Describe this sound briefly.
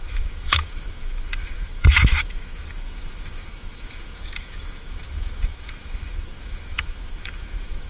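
Mountain bike riding fast down a dirt forest trail, heard from a helmet-mounted camera: a steady low rumble of wind and trail noise.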